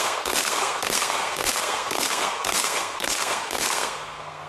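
Red-dot-sighted handgun firing eight shots at an even pace about half a second apart, the last shots of a ten-round string, each shot pressed as soon as the dot settles; the shooting stops about three and a half seconds in.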